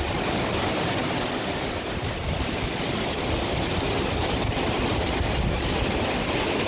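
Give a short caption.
Steady rush of open-sea water below a cruise ship.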